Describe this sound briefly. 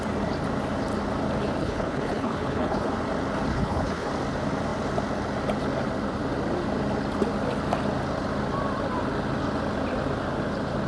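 Steady engine rumble with a low hum, and a few faint clicks.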